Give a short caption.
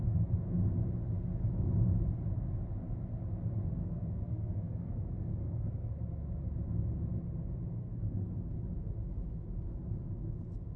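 Maruti Suzuki Baleno driving on the road, heard inside the cabin: a steady engine hum and low road rumble, which swells briefly a few times.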